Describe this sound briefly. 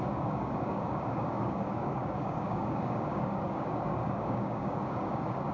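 Steady in-flight cabin noise of a Boeing 777-300ER: the rush of its GE90-115B turbofans and airflow.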